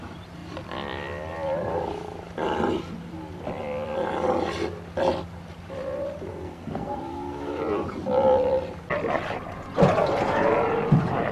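Sea lions giving a series of short, rough growling roars, the calls coming closer together and louder over the last two seconds.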